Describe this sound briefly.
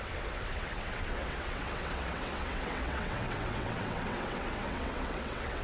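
Steady hiss of outdoor water noise with a constant low rumble underneath, and a few faint scattered ticks.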